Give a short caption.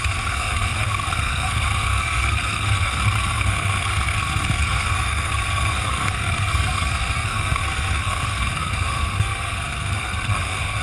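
Motorcycle cruising at steady highway speed: wind rush and low buffeting on the microphone, with engine and tyre noise underneath.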